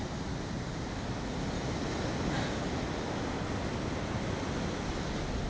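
Heavy ocean surf breaking and washing up the beach as a steady rush of noise, with wind rumbling on the microphone.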